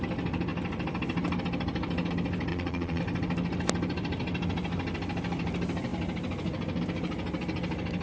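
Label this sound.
engine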